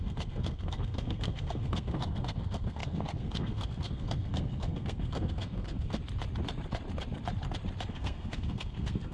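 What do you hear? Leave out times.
Harness horse trotting on a gravel road behind a jog cart: a quick, steady beat of hoofbeats, with a steady low rumble underneath.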